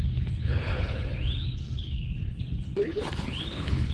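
Outdoor ambience: a steady low rumble on the microphone, with a few high whistled bird calls that rise and fall, about a second in and again near the end.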